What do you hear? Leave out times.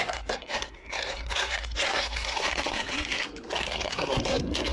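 Clear plastic bag crinkling and rustling in irregular crackles as it is handled around a pistol.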